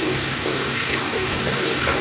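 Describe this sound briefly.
Tap water running steadily into a bathroom sink, with irregular splashing as water is scooped onto the face in a rinse.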